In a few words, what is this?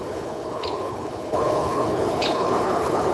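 bird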